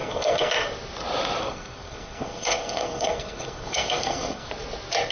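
Light metallic clicks and ticks in four irregular clusters as a needle-roller cam bearing is pressed into the aluminium cam case of a 1972 Harley-Davidson XLCH Ironhead engine with an arbor press.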